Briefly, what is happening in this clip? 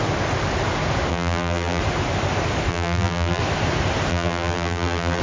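Ocean surf breaking steadily, with wind rumbling on the microphone.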